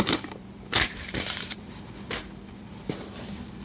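Paper being handled: a few sharp crinkles and rustles, the loudest about a second in, then fainter rustling.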